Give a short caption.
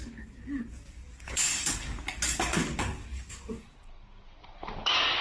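Steel sidesword blades clashing in a fencing bout: a string of sharp metallic clanks, a short lull.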